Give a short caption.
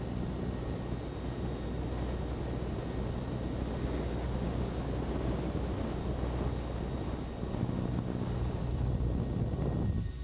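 Onboard sound of a radio-controlled helicopter in flight: a steady high-pitched whine over a rushing of wind and rotor noise with a low hum.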